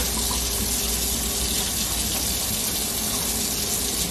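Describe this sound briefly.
Kitchen sink faucet running steadily, the stream splashing into the sink as hands are washed under it, with a few faint knocks.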